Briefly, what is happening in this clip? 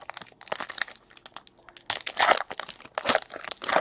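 Foil wrapper of a Bowman Chrome baseball card pack being opened and crinkled in the hands.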